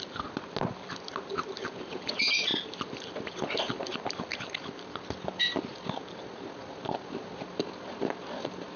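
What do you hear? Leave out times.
Close-miked biting and chewing of dry baked clay pieces: irregular sharp crunches and crackles throughout.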